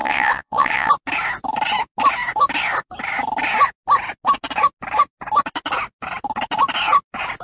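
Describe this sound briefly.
White-breasted waterhen calling: a dense, rapid run of repeated calls, broken throughout by brief, sudden gaps.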